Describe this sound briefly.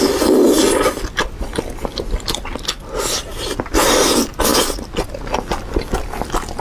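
Close-miked chewing of a bite of glazed chicken wing: wet mouth sounds and many small clicks, with a few louder bites or smacks spread through.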